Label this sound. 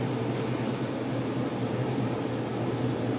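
machine hum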